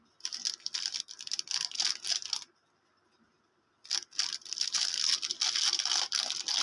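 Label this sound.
candy wrapper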